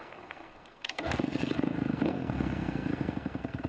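Kawasaki dirt bike engine starting about a second in, then running with a rapid, even beat.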